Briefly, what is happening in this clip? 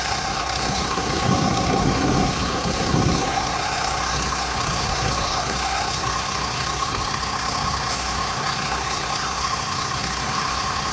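Small gas engine of a 25-ton hydraulic log splitter running steadily.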